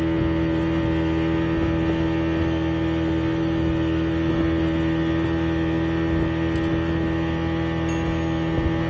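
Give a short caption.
Outboard engine of a towing speedboat running at steady high speed, a constant droning hum.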